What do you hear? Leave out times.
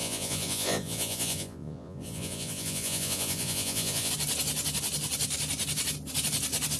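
A garlic clove being grated by hand on a clear plastic garlic grater: quick back-and-forth scraping strokes in runs, with short pauses and a couple of sharp knocks of plastic.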